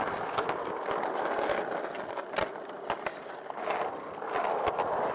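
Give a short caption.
Skateboard rolling on asphalt.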